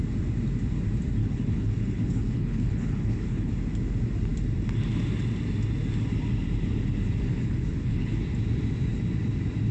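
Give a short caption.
Steady low rumble of an airliner's engines and rushing airflow heard inside the passenger cabin, on the approach for landing.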